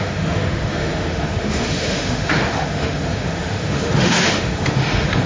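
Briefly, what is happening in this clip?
Pneumatic computerised toe lasting machine cycling.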